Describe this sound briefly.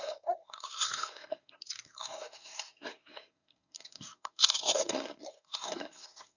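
Crispy yam chips being bitten and chewed: sharp, irregular crunches that come in clusters, one mouthful after another, with short pauses between.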